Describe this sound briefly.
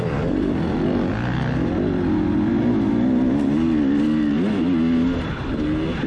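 Dirt bike engine revving up and down over and over as the rider works the throttle racing an off-road course, heard from the rider's own camera.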